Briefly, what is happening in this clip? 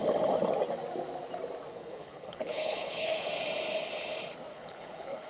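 Scuba diver breathing through a regulator underwater.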